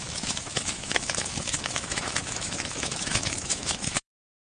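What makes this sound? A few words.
frying pan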